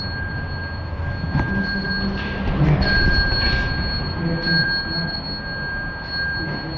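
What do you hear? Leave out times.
Metal chak-pur sand funnels being rubbed to trickle coloured sand for a Tibetan sand mandala, giving thin, high ringing tones that start and stop several times.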